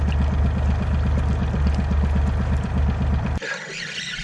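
A boat's outboard motor runs steadily at trolling speed with a fast, even pulse, then cuts off abruptly about three and a half seconds in. A brief hiss follows.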